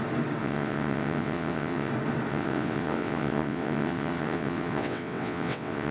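Steady rushing hum from a gas stove as a large stainless stockpot of liquid heats on the burner, with a few light clicks in the second half.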